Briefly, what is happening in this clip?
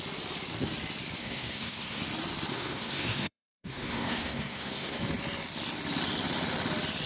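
Small petrol engine running steadily to drive camel-shearing clippers.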